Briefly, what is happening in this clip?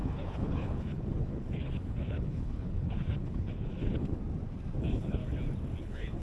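Steady deep rumble of a large Great Lakes bulk freighter passing close by, mixed with wind on the microphone, with people's voices in the background.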